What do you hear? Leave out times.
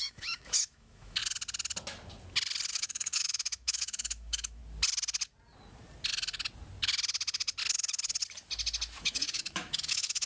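Several young caged songbirds singing and chattering continuously in rapid, harsh, high-pitched trills.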